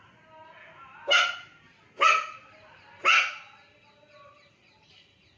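Pomeranian puppy barking three short, sharp barks about a second apart.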